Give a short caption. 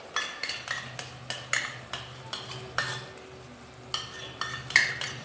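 A metal spoon clinking and scraping against a small steel bowl as cream is scooped out of it into a pan: many sharp, irregular clinks.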